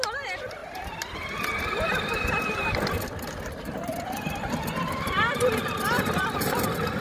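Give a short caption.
Battery-powered ride-on toy jeep running.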